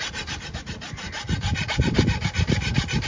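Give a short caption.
Iron crowbar tip being scraped back and forth to sharpen it.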